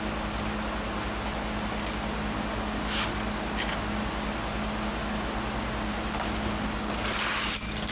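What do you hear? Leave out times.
Metal hand tools and sockets clinking and rattling in scattered bursts.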